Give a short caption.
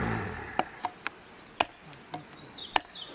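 Goat meat being chopped with a heavy blade.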